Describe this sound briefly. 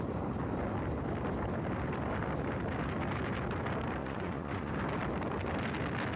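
Steady wind buffeting the microphone at the window of a moving Indian Railways passenger train, over the continuous running noise of the coach on the track.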